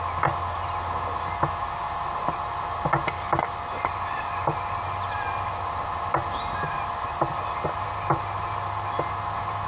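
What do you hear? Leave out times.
Irregular sharp clicks and knocks, some coming in quick clusters of two to four, over a faint steady background hum.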